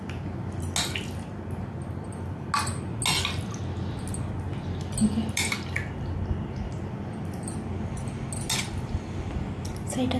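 Metal spoon clinking against glass dishes as cubes of set jelly are scooped and laid onto custard: about six sharp clinks, spaced a second or more apart.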